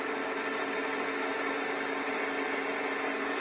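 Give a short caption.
Colchester Triumph 2000 lathe running steadily while it turns a long steel shaft held in a fixed steady: an even mechanical whine made of several steady tones, unbroken throughout.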